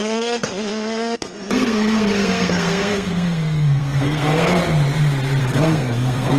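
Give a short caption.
Rally car engines revving hard and easing off as the cars brake and accelerate through a tight chicane, the pitch falling and climbing again several times.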